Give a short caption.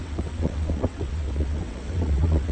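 Loud wind buffeting the microphone on a moving boat, over the rush of the boat's wake on the water.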